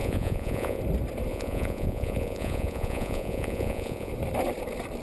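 Mountain bike rolling fast down a rough dirt and gravel trail: a steady rumble of tyres on loose ground and wind buffeting the camera microphone, with scattered clicks and rattles from the bike.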